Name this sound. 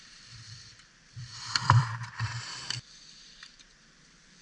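skis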